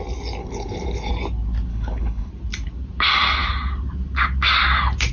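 A woman sipping a drink from a mug, then letting out a loud, breathy "ahh" about two and a half seconds in, followed by a few short breathy sounds.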